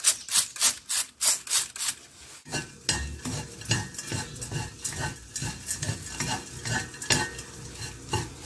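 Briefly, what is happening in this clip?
Wooden chopsticks tossing dried anchovies in a nonstick pan: quick dry clicking and rattling of the small fish against the pan as they are stir-fried over low heat until crisp.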